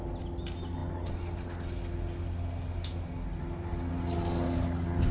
neoscenes: morning work and tea
Reykjavik, Iceland